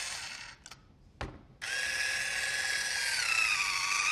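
Electric fish skinner's motor and roller running: a short whirr cuts off under a second in, a single knock follows, then the motor starts again about two seconds in and runs steadily. Its whine dips in pitch in the second half while the roller pulls at a fish fillet.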